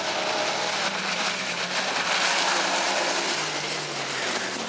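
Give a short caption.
Off-road 4x4 and quad bike engines revving as they drive a dirt track, the pitch rising and falling with the throttle.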